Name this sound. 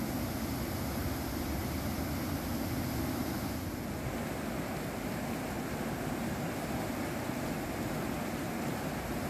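waterfall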